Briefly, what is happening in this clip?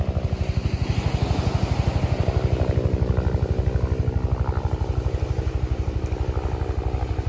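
An engine running steadily.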